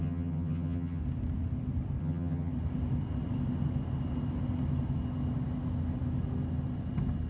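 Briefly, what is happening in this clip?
Jet airliner heard from inside the cabin during takeoff and the first climb: the engines make a steady low drone with a hum and a faint high whine.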